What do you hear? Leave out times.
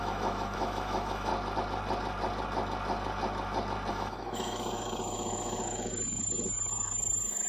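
Proxxon mini metal lathe running as it turns a square metal bar, with a fast even pulsing.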